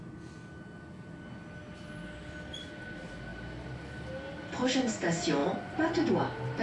Saint - Cyprien, Toulouse, France - Metro saint Cyprien
Metro station... with this automatic female voice talking in french and Occitan.